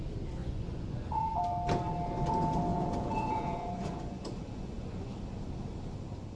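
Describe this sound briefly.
Interior running noise of an MTR SP1900 (IKK) electric train decelerating to a stop at a platform: a steady low rumble.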